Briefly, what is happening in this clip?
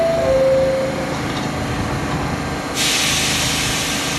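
R46 subway train at a station platform: its door chime sounds two falling tones.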